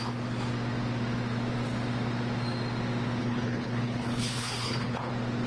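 A steady low mechanical hum over a constant wash of noise, with two short hissy bursts, one at the start and one about four and a half seconds in.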